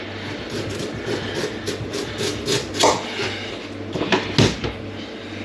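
A large kitchen knife cutting the tough outer skin off a swede (neep), with faint scraping and a few sharp knocks of the blade on the chopping board, the loudest a little before the end.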